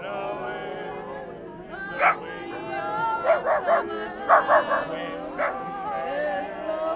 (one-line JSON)
{"title": "Tempelhofer Feld, Berlin, Deutschland - Tempeltofu excerpt #3", "date": "2012-08-18 15:45:00", "description": "final of the Tempeltofu performance", "latitude": "52.48", "longitude": "13.41", "altitude": "44", "timezone": "Europe/Berlin"}